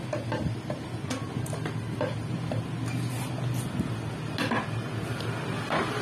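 Light clicks and knocks from the clutch cover of a Honda TMX 125 Alpha being handled and seated back onto the engine case, with a louder pair of knocks about four and a half seconds in and another about a second later.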